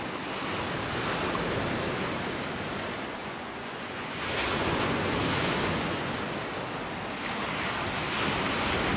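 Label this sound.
sea waves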